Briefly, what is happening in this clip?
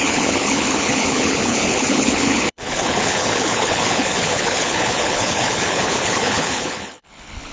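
Steady rush of a mountain stream flowing over rocks.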